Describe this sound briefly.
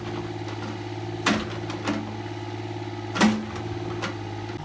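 An engine idling steadily.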